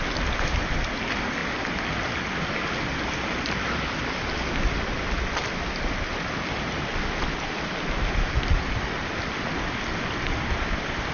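Steady rushing hiss of wind and rain outdoors, with a few sharp ticks about three and a half and five and a half seconds in.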